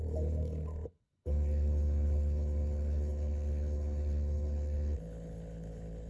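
Small oval loudspeaker driver playing a steady low hum with many overtones. It cuts out for a moment about half a second in, comes back loud, and about four and a half seconds in drops to a quieter tone of a different pitch.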